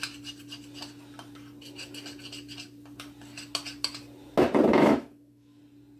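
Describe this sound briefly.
Metal spoon scraping and clinking against a small glass bowl, stirring powdered sour cream and water into a thick paste, in quick irregular strokes.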